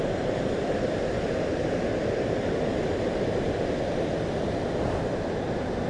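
Steady low rumbling noise of a Royal Enfield Bullet 350 motorcycle being ridden, mixed with water rushing over a river weir.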